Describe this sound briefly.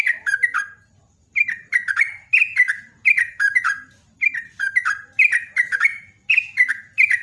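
Yellow-vented bulbul singing.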